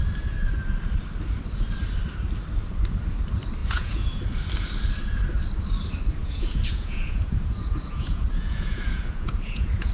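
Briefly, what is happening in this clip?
Rural outdoor ambience: a steady high-pitched chorus of crickets and other insects, with occasional short bird chirps and a few faint clicks.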